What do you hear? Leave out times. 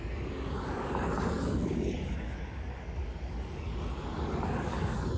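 Two road vehicles passing one after the other on the road close by, tyre and engine noise swelling and fading.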